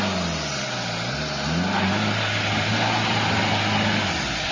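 Nissan Terrano's TD27 turbo-diesel engine revving under load as the 4x4 spins its tyres in mud, its pitch rising and falling, then held high for about two seconds before dropping off near the end.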